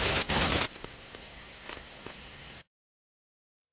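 Pneumatic hand tool on a compressed-air hose, run on the injection pump's tamper-proof screw: a loud rush of air hiss for about the first second with a brief dip, then a quieter steady hiss. The sound cuts off suddenly about three-quarters of the way through.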